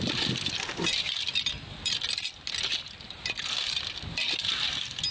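Metal ladle stirring clams in their shells through curry in a large metal pot: a rapid, irregular run of clinks and scrapes as shells knock against each other, the ladle and the pot wall.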